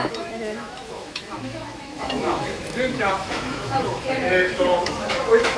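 Chopsticks and ceramic bowls clinking as wagyu sukiyaki is served into bowls at the table, with low voices in the background.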